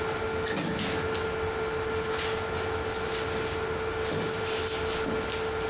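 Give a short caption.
A steady hum at one pitch, with a few short knocks and scrapes over it.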